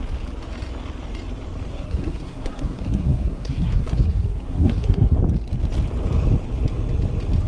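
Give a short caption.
Wind buffeting the microphone of an action camera on a mountain bike riding fast down a dirt singletrack, over a steady tyre-on-dirt rumble with scattered knocks and rattles from the bike over bumps.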